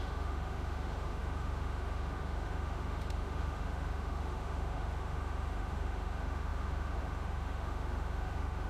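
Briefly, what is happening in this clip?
Steady low rumble with a faint steady hum above it, unchanging throughout, with no distinct events.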